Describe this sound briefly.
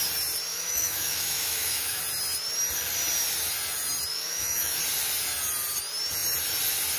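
Electric angle grinder with an abrasive disc grinding the steel handle of a claw hammer. The motor's whine sags in pitch and recovers again and again as the disc is worked along the metal.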